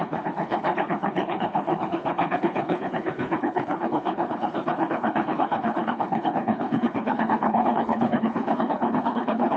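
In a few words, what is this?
steam train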